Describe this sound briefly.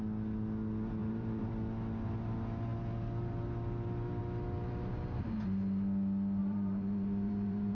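Engine of a Honda Civic Type R (FL5) race car, a turbocharged 2.0-litre four-cylinder, heard onboard at high revs.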